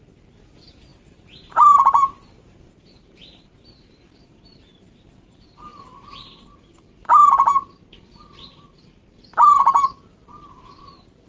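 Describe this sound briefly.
Zebra dove (local perkutut) calling.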